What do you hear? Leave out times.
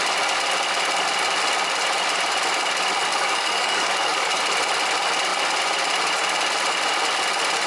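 Bridgeport milling machine starting up.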